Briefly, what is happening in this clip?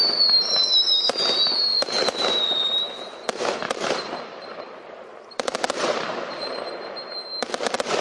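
100-shot consumer fireworks cake (Traffic Block) firing shot after shot, a steady run of sharp bangs and bursts.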